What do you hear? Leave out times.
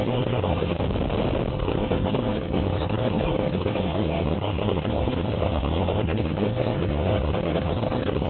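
Motorcycles cruising at highway speed: a steady, loud rumble of engines mixed with wind buffeting the microphone.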